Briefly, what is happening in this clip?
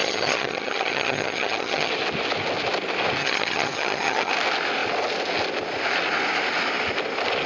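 Mil Mi-26 heavy-lift helicopter running on the ground at takeoff power, a loud steady rush of rotor and turboshaft engine noise.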